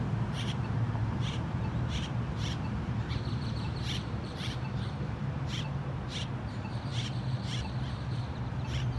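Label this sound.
grackle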